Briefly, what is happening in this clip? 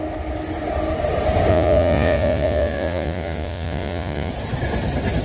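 Express train of LHB coaches behind an electric locomotive passing close by at speed.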